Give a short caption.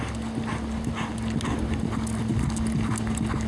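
Hoofbeats of an American Quarter Horse loping on soft arena dirt, a quick run of dull knocks that grows louder.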